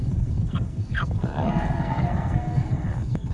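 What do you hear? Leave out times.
Zebra calling.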